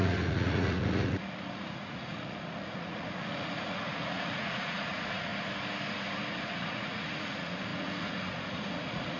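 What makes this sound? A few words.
farm machine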